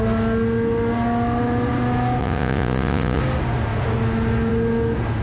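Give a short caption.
1979 Mazda RX-7 race car's rotary engine pulling hard under racing load.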